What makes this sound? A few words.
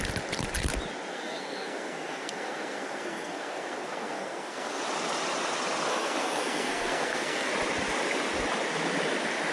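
river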